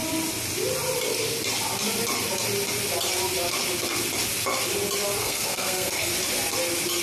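Sliced onions sizzling in oil in a well-used karahi, stirred with a metal spatula whose strokes scrape and tap against the pan over and over.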